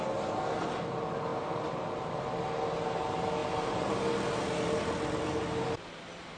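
An engine running steadily nearby, with a few steady pitched tones. About five and a half seconds in it cuts off abruptly, leaving a quieter, even hiss.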